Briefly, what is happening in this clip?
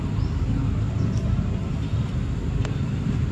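Outdoor ambience dominated by a steady low rumble.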